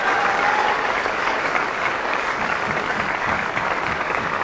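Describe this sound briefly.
Opera audience applauding steadily, with scattered shouts from the crowd over the clapping.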